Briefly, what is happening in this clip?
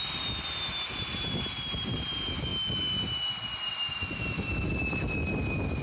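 Tiernay turbine engine spinning down, its high whine falling steadily in pitch as the rotor coasts.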